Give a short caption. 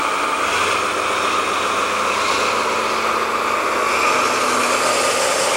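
JNR Class DE10 diesel-hydraulic locomotive's V12 diesel engine idling steadily, heard close alongside the engine hood.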